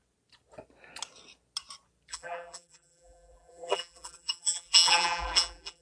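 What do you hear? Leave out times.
Metal chopsticks clicking and scraping against a ceramic bowl as the last of the ramen is scooped out.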